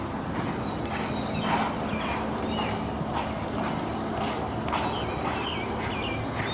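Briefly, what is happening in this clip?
Hoofbeats of a reining horse loping on a soft dirt arena: faint, uneven thuds on the dirt.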